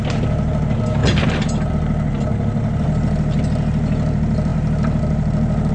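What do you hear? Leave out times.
Yanmar mini-excavator's diesel engine running steadily close by.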